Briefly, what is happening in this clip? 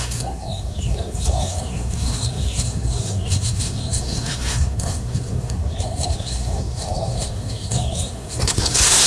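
Handling noise on a phone microphone.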